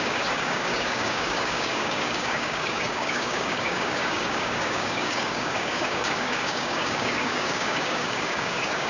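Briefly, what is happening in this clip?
Heavy rain pouring down in a steady hiss, with occasional sharper drop hits.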